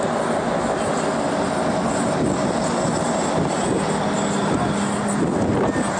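Steady, loud street traffic: cars and trucks driving past close by, their engines and tyres running together.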